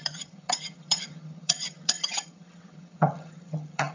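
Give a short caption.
Metal spoon tapping and scraping against a small ceramic bowl to knock the last lemon zest out.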